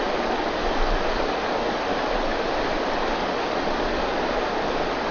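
Small waves lapping along a rocky lake shore: a steady, even rushing noise with no distinct splashes.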